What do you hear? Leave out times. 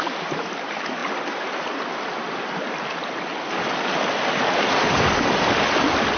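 Rushing white water of river rapids, with waves splashing around a sea kayak's bow and wind on the microphone.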